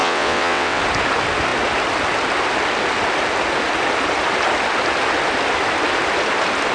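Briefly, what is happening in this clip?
Shallow, rocky river running over stones: a steady, even rush of water.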